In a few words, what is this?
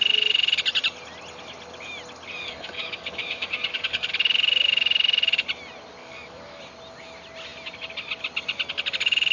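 animal calls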